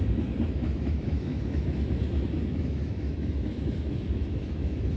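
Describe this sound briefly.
Freight train cars rolling past close by: a steady, loud rumble of steel wheels on the rails.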